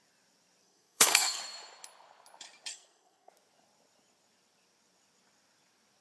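A single 9mm shot from a Colt Lightweight Commander pistol about half a second in, echoing as it dies away, with a thin metallic ring from the steel plate it strikes. A few faint metallic clinks follow, and the next shot begins at the very end.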